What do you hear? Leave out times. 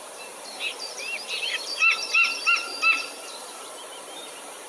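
White-tailed eagles calling.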